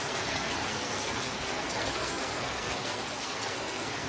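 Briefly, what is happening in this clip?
Torrential downpour: heavy rain falling as a steady, even hiss without breaks.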